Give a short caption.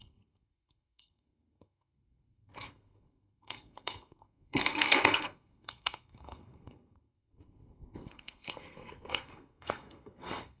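Plastic LEGO bricks being handled and pressed together: scattered sharp clicks.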